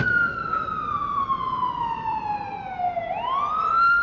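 A siren wailing. Its pitch falls slowly over about three seconds, then sweeps quickly back up and holds near the end. A sharp click sounds just after the start.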